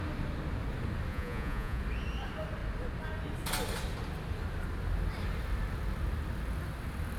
Minquan St., Ruifang Dist., New Taipei City - Small park
In a small park plaza
Sony PCM D50+ Soundman OKM II